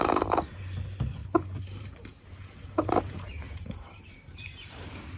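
Silkie hen giving short agitated calls: one right at the start, a small one about one and a half seconds in, and another about three seconds in. An upset hen complaining.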